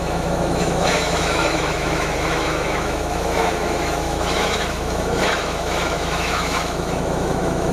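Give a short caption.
Grass chopper machine running steadily while it cuts fresh forage, with irregular crackles and knocks as stalks are fed through its blades.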